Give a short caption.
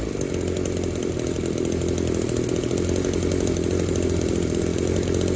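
Echo string trimmer's two-stroke engine running, its loose intake manifold tightened and gasket renewed, the vacuum leak behind its no-start cured.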